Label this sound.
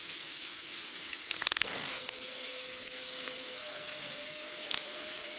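hatchet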